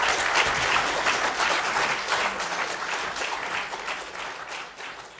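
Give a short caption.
Audience applauding at the close of a lecture.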